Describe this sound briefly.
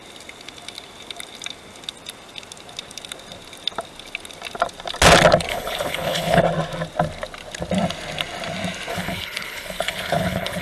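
Underwater sound.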